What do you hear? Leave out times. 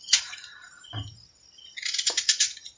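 Knife scraping and cutting through the skin and crisp flesh of a hard, unripe Indian mango.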